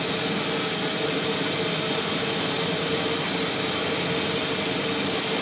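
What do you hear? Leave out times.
Sawmill band saw running steadily and cutting through a mahogany log.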